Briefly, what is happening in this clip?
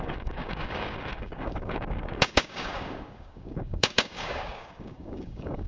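Semi-automatic AR-style rifle firing in quick pairs and small strings.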